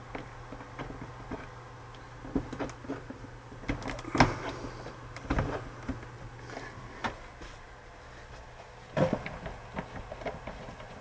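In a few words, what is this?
ratchet wrench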